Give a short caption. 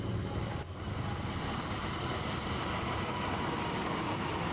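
Passenger train passing close by: a long rake of coaches rolling past with steady wheel-on-rail noise.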